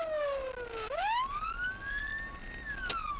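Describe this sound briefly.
Police car siren on a wail.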